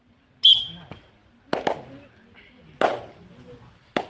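A short high whistle blast about half a second in, then sharp smacks from players' hands: two close together just before two seconds and one at three seconds. Faint voices carry under them.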